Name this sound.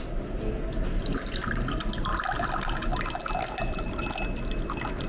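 drink dispenser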